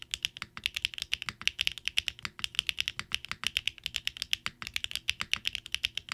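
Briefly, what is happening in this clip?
Steady, fast typing on a NEO80 mechanical keyboard built with an anodized case, a POM plate, O-ring mount and no foam, with SW x HMX Garnet switches and PBTfans Resonance keycaps. It is a dense stream of crisp keystroke clicks, broken by a couple of very short pauses.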